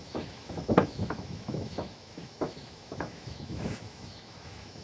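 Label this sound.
roof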